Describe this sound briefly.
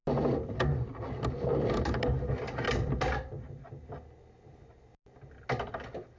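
Sewer inspection camera's push cable being pulled back out of a sewer line.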